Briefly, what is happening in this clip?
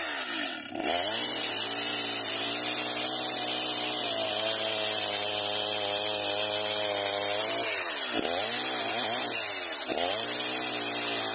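Two-stroke chainsaw running at high revs while rip-cutting a log lengthwise into beams.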